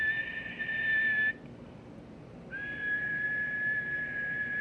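A person whistling two long steady notes at the same pitch into a CB radio microphone, the first a little under two seconds, the second about three seconds long starting roughly halfway through. A steady whistle fully modulates the AM transmitter for a peak power reading.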